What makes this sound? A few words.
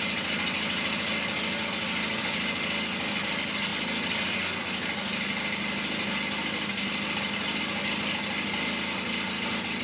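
diesel engine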